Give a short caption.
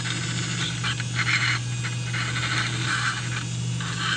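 Small electric motor of a Heljan Class 35 Hymek OO-gauge model locomotive running steadily on bench power through crocodile clips, a steady low hum, now running smoothly with the grease and weathering powder cleared from its wheels.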